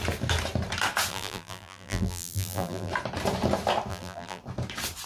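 Tarot and oracle cards being swept up and gathered off a tabletop: an irregular run of paper rustles, slides and light taps.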